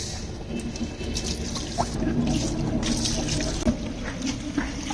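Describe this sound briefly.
Water pouring from a hose into a plastic tub of water while hands splash and turn long white radishes (mooli) to wash them.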